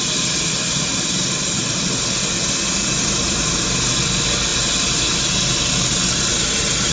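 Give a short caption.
Air-ambulance helicopter on the pad with its turbine running and rotor turning before take-off.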